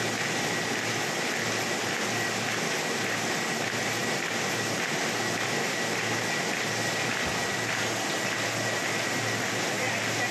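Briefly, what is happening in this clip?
Buckle-plate paper folding machine running steadily, rollers and delivery belt carrying folded sheets.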